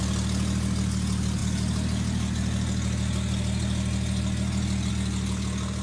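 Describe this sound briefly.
The engine of a 1956 GMC pickup running at a steady idle.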